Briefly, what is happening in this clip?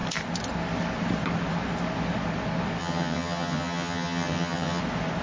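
Steady mechanical hum.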